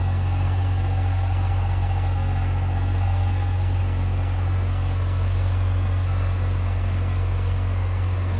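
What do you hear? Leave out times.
Compact diesel tractor engine idling steadily.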